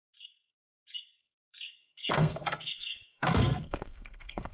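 A few faint, short bird chirps, then a door opening and shutting: two loud thumps about a second apart, followed by lighter knocks and clatter.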